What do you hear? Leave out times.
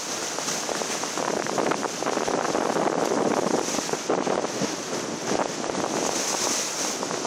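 Wind buffeting the microphone over rushing, splashing water in a choppy tidal current, with louder surges now and then.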